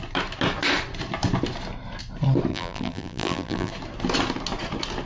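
Hands handling a plastic action figure and its elastic shock cord: scattered light clicks, taps and rubbing.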